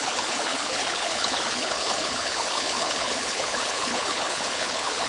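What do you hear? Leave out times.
Small rocky mountain stream running and splashing over little cascades between stones, a steady rush of water.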